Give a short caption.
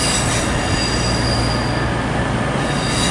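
Virgin Voyager diesel multiple unit running over curved pointwork, its wheels squealing against the rails in several high-pitched squeals that come and go. Underneath is the steady low hum of the train's running gear and engines.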